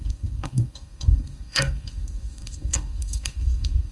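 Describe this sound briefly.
Scattered small clicks and taps of hands handling the ground-glass back of an 8x10 large format view camera.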